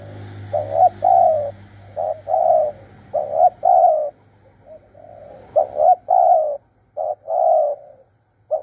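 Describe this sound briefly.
Spotted dove cooing over and over, in short phrases of two or three notes that follow one another almost without a break.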